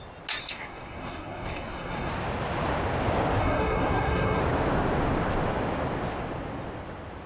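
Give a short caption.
Steel swords and bucklers clashing in a sword-and-buckler fight.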